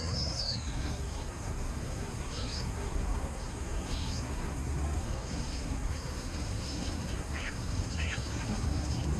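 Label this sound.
starling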